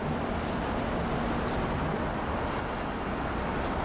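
Steady running noise of a stationary 583 series sleeper electric multiple unit, its on-board equipment humming at the platform. A faint high-pitched whine joins about halfway through.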